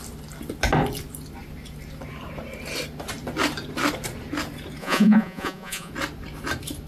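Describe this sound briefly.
Close-up eating sounds: chewing, with small clicks of a spoon and chopsticks against a ceramic bowl.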